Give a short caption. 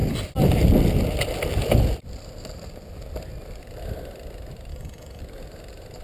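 Bicycle tyres rolling over a gravel and dirt road, a rough low rumble and rattle heard through a bike-mounted camera. The level jumps abruptly several times.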